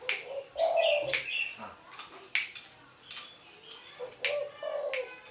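Repeated finger snaps, about one a second, made to coax a caged spotted dove (tekukur) into cooing. Between them come short low vocal sounds, the loudest about half a second in and again near the end.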